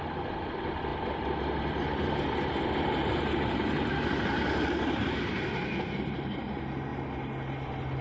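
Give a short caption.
Motor rail inspection trolleys running along the track one after another, their engines and wheels on the rails making a continuous rumble.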